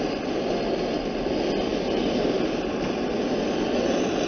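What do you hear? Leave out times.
Gas-fired soldering iron's burner flame running with a steady rushing noise as it heats the copper bit on a copper gutter seam.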